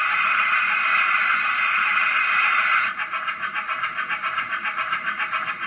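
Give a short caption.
Recorded steam sounds from a Zimo sound decoder in a Bachmann GWR prairie tank model, played through its small onboard speaker. A loud steam hiss, typical of open cylinder drain cocks.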